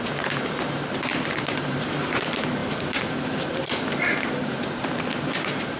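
Flat brush spreading a coat of Mod Podge over a paper print, faint: scattered soft ticks and brush strokes on the paper, the sharpest a little past three and a half seconds in.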